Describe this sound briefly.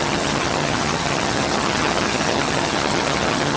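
Steady rush of running water, an even hiss with no breaks.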